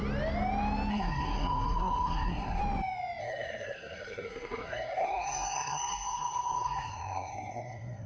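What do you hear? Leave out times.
Police siren wailing.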